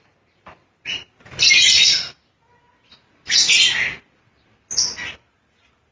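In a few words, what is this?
lovebird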